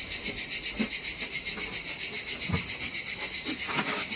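A loud insect chorus chirping in a rapid, even pulse throughout, with a few light knocks and clicks as the spray mop's aluminium handle sections are fitted together.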